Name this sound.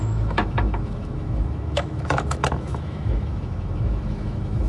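ratchet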